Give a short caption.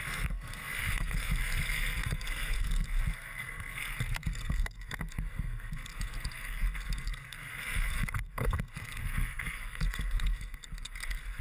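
Wind rumbling on the helmet camera's microphone as a mountain bike rides fast down a dirt trail, with the hiss of tyres on packed dirt and scattered knocks and rattles from the bike over bumps.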